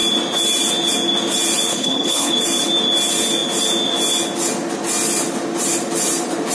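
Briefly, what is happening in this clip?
Steady machinery hum on a ship's bridge.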